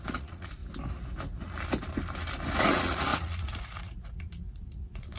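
Wadded packing paper rustling and crinkling as it is pulled out of a backpack's side pocket, loudest in a burst of rustling about two and a half seconds in, with small scattered clicks of handling.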